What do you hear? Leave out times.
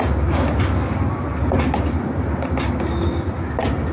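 Thick multigrain dosa batter being stirred in a steel bowl.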